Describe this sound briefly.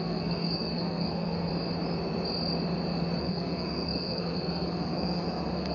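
Steady chorus of crickets and other insects: a continuous high, slightly pulsing trill over a fainter, lower steady band.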